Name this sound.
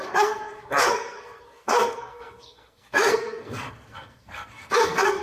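dog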